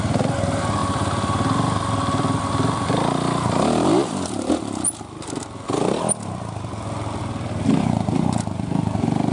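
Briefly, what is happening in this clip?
Trials motorcycle engine running and revving in short bursts as the rider climbs and balances over rocks.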